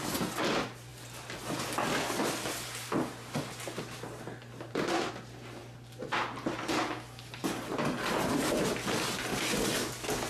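Cardboard box and loose plastic wrap being handled: irregular rustling and crinkling with many sharp knocks and flaps as rubberized floor liners are pulled out of the box and set down on a tile floor.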